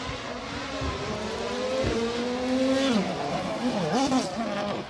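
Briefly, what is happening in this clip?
Race car engine at high revs.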